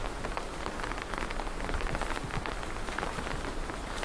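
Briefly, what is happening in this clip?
Light rain falling in a forest: a constant scatter of small, irregular drop ticks over a soft hiss.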